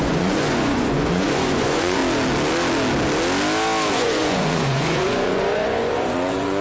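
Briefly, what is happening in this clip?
Rally car engines revving at a stage start line, one car after another. Each driver blips the throttle again and again, so the pitch climbs and falls.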